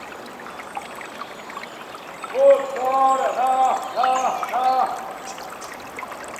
Rjecina, Zakalj, mulino
Goatsheperd living in canyon of river rjecina near old mill zakalj